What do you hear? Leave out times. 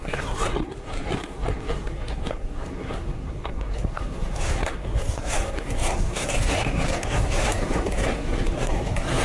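Close-miked crunching of soft white freezer frost ice being bitten and chewed, a dense run of crisp crackling crunches.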